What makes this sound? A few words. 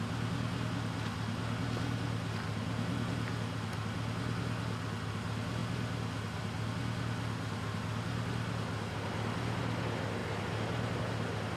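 crossing bell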